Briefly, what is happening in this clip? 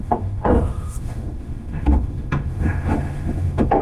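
Scattered knocks and metallic clinks of metal parts and tools being handled at a shock absorber mount.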